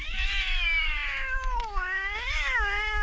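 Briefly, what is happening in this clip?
Stray cats squaring off to fight.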